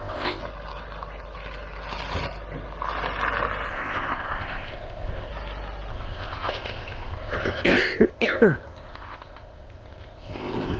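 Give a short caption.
Range Rover L322's 3.6 TDV8 diesel engine running slowly as the vehicle crawls down a sandstone rock step, with scattered scrapes and knocks from tyres and body on the rock.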